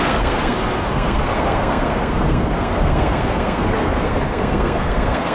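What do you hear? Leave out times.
Shallow ocean surf washing and foaming close by, with wind rumbling on the microphone.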